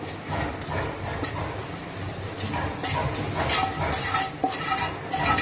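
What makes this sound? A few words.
spatula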